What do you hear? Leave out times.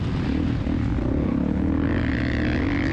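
Motocross bike engine running hard during a race, its pitch rising and falling again and again as the rider revs and shifts, over a constant low rumble.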